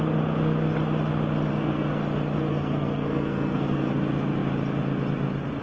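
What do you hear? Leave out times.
Motorcycle engine running at a steady cruise under wind and road noise.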